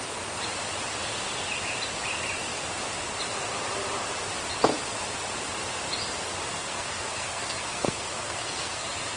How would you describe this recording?
Birds, Sound of water, Zoom H2n MS+XY